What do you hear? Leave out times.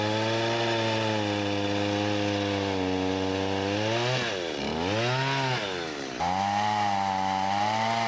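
Chainsaw cutting through a log.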